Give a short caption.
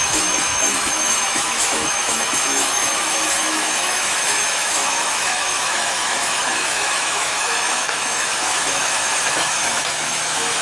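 Handheld hot air gun running, its fan giving a steady blowing rush as it heat-shrinks PVC wrap over a battery pack.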